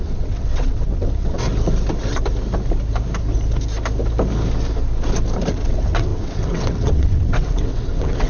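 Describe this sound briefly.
Mercedes 230GE's petrol four-cylinder engine running under load at low speed, heard from inside the cab, its note rising and falling as the throttle changes. Frequent knocks and clatters from the body and loose items in the cabin as the vehicle lurches over rough ground.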